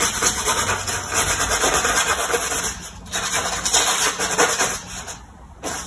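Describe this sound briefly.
Paintbrush loaded with oil paint stroking and scrubbing across a canvas: a rough, brushy rubbing that comes and goes with the strokes, with short pauses between passes.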